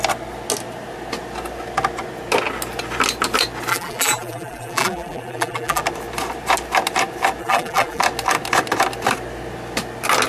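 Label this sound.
handling noise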